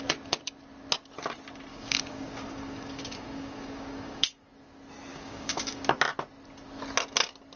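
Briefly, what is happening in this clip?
Hand tools and a circuit board being handled: irregular clicks, taps and light clatter over a steady low hum.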